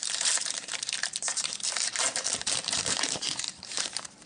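Foil wrapper of a 2012 Topps Strata football card pack being torn open and crumpled by hand: a dense, crackly crinkling that stops just before the end.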